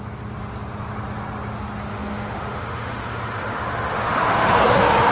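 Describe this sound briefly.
Highway traffic: vehicles passing by.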